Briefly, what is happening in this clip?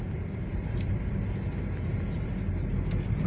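Range Rover Evoque driving, heard inside the cabin.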